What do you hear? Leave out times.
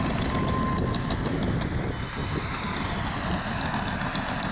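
Caterpillar D6N bulldozer's diesel engine working under load as it pushes gravel.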